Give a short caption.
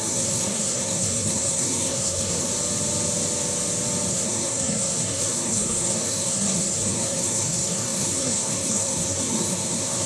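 CNC metal-spinning machine running, its mandrel turning the sheet-metal fan shroud while the forming roller presses and rubs against it: a steady rubbing hiss over the machine's hum and a few steady whining tones.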